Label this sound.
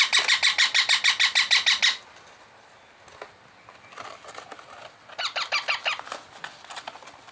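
parakeet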